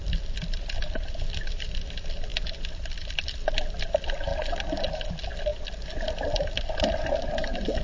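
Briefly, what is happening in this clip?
Water noise heard underwater through a GoPro's waterproof housing: a muffled low rumble with a fine crackle of small clicks.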